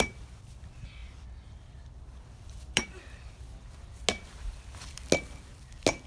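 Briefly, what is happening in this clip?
A baseball bat striking a whole pumpkin over and over.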